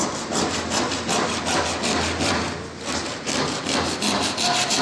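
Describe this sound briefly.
Hacksaw cutting through a large PVC pipe, in steady back-and-forth strokes.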